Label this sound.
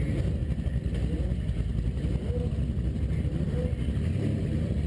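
car engine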